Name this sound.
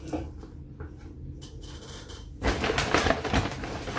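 paper bag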